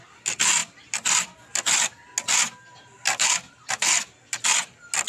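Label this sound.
file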